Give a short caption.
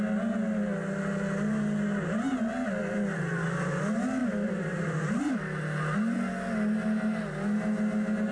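FPV racing quadcopter's brushless motors and propellers buzzing, the pitch rising and falling quickly and often with the throttle.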